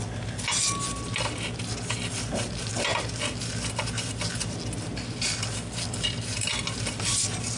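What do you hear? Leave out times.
Scattered metallic clinks and taps as a small sheet-metal shield over a transmission's electrical connector is fitted and bolted on with a socket wrench.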